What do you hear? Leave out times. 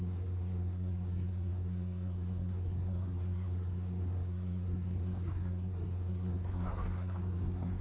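Steady low engine-like drone made of several constant low tones, unchanging throughout.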